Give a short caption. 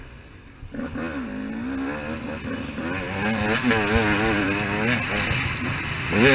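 KTM 200 XC-W two-stroke single-cylinder dirt bike engine heard on board while riding, its revs rising and falling with the throttle.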